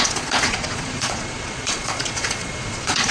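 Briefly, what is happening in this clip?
Typing on a computer keyboard: a run of quick, irregular keystrokes, faint.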